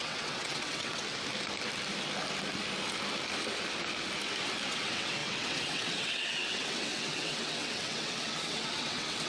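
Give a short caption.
Model railway train running on its track, heard from a camera riding on it: a steady rushing hiss of wheels on rail with frequent clicks over rail joints and points.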